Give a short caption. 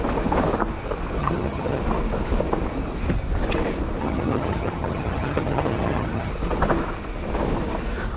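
Mountain bike descending a dirt trail: tyres on dirt and stones, with the bike rattling and knocking over bumps and wind buffeting the microphone.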